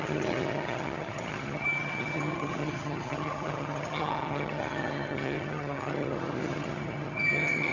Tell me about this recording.
Olympus LS11/ Soundman OKMII binaural mics